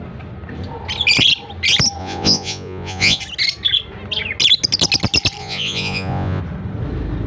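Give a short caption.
Lovebirds chirping in a steady stream of short, high-pitched chirps.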